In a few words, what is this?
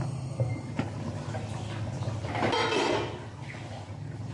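pot lid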